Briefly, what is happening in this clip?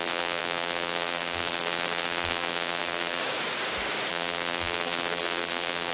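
Waterfall: a steady, loud rush of falling water, unchanging throughout.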